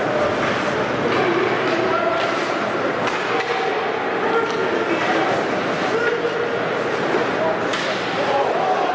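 Ice hockey play in a rink: sharp clacks of sticks hitting the puck and ice, about eight at irregular moments, over a steady murmur of spectators talking.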